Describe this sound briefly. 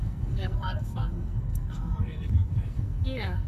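Steady low rumble of road and engine noise inside a moving car's cabin in traffic.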